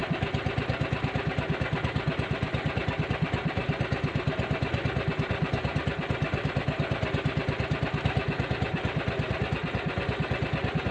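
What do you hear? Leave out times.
The engine of a small outrigger fishing boat (bangka) running steadily with a fast, even beat.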